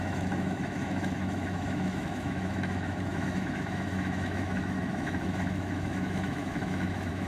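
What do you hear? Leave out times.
Kubota DC70 Plus rice combine harvester's diesel engine running steadily with a low, even drone while the machine cuts and threshes standing rice.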